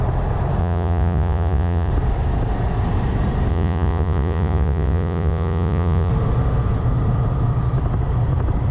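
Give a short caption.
Motorcycle riding through town traffic: a steady low rumble of engine and road noise, with other traffic faintly audible.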